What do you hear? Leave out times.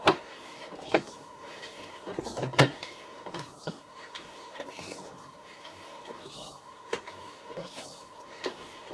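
Sewer inspection camera being fed down an SDR sewer pipe: steady mechanical rattle from the push rod and reel, with a thin steady tone and irregular clicks and knocks as the camera head moves along the pipe.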